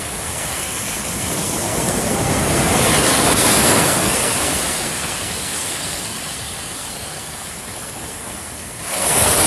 Sea shore at night-BRV
Waves at night at shoreline at Santa Clara beach, Panama - Olas en la noche en la costa de Playa Santa Clara, Panama
Beach, Olas, Playa